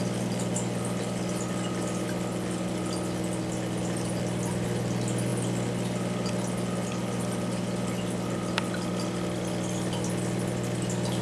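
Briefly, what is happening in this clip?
Aquarium pump humming steadily, with water bubbling and trickling in the tank.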